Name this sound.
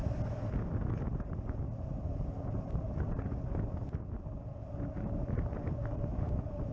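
wind noise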